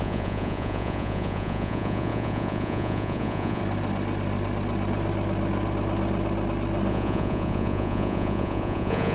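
Steady low mechanical hum with a few faint steady tones, shifting slightly about one and a half seconds in and again near the end.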